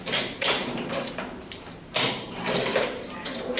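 Wooden toys knocking and clacking against a wooden train play table: a few sharp knocks, the loudest about two seconds in.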